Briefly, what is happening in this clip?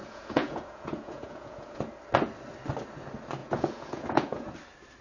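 Objects being handled by gloved hands.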